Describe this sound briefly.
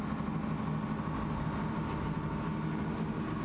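A 2000 NovaBus LFS city bus's engine running steadily, heard from inside the bus, with a few faint rattles.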